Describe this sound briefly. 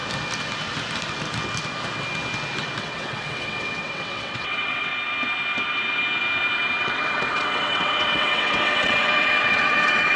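Factory-fitted DCC sound decoder in a Roco model of an ÖBB class 1116 electric locomotive playing its running sound through the model's small, weak-sounding speaker: a steady high electric whine with the light clicking of model wheels on the track.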